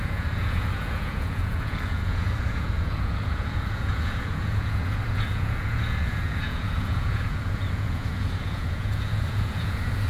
Taiping River, Taitung City - The river
The other side of the river there mower noise, The sound of the wind moving the leaves, Zoom H6 M/S
Taitung County, Taiwan, January 2014